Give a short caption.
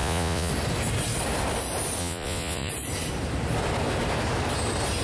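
Freight train of enclosed autorack cars rolling past close by: a loud, steady rumble and rattle of steel wheels on rail.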